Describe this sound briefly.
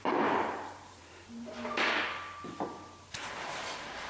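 Three sharp bangs, each fading quickly, with smaller knocks between, from a birch plywood drawer box being put together on a workbench.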